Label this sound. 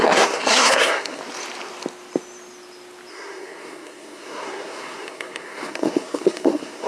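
dog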